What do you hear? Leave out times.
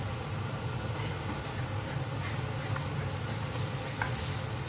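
Plastic spatula stirring and scraping fried rice around a nonstick wok as it sizzles, with frequent clicks and taps of the spatula against the pan over a steady low hum.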